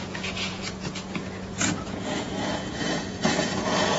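Craft knife blade being drawn through poster board on a cutting mat, a faint scraping cut that grows stronger about three seconds in; the blade is one its user finds a little dull.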